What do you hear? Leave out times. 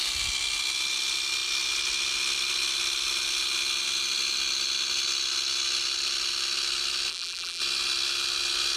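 Small handheld electric carpet trimmer running loudly and steadily with an even motor whine, being run over a freshly tufted rug to trim off stray yarn ends.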